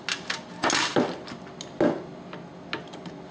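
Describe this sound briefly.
Scattered sharp clicks and taps of a hand driver with a T30 Torx bit working on the screws of a power steering pump, metal tool against the metal pump. About eight clicks come at irregular intervals.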